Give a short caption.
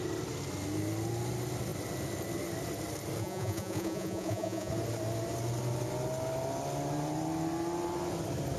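Several motorcycle engines running and revving as a group rides along, their pitch rising and falling again and again over a steady rushing noise.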